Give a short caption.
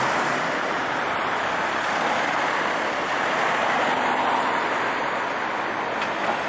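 Steady street traffic noise: cars passing on a city avenue, swelling and easing as vehicles go by.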